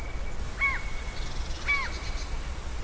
Strömbäck Kont nature reserve. Lake scene.
Nesting gulls. Birds washing. Sea and a plane is keynote in background. Talking in background. Group kaving Fika. Rode NT4